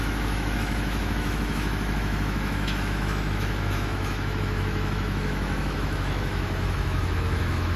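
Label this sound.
tractor engine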